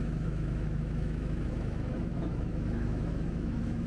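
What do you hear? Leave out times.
Engine-driven Hobart welder-generator running steadily at a constant speed, a continuous low engine drone.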